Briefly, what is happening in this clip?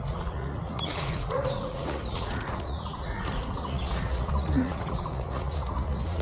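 Birds chirping and calling over faint outdoor ambience.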